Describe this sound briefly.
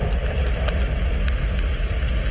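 Wind rushing over a handlebar-mounted action camera's microphone at road-bike speed of about 40 km/h, a steady low rumble mixed with tyre noise on asphalt.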